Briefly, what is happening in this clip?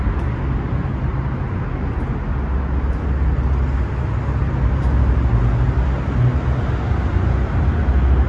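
Road traffic: cars passing along a busy street, a continuous tyre and engine rumble that swells and eases as vehicles go by.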